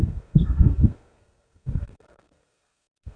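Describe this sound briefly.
Wind buffeting a wireless lavalier microphone that has no wind deflector: irregular gusts of low rumble.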